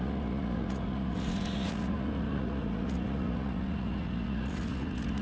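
ATV engine running at a steady, even pitch while riding along a dirt track, with a few short crackles now and then.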